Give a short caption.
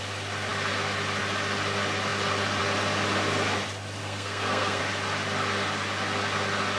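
Bosch WAQ283S1GB front-loading washing machine's drum motor running with a steady hum.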